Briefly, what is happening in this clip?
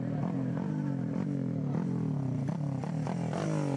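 Racing kart engines running hard on a dirt track, their pitch sliding down again and again.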